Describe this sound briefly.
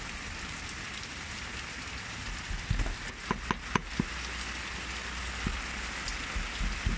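Stone pestle pounding chili paste in a granite mortar: dull thumps in runs of quick strokes with short pauses between, over a steady background hiss.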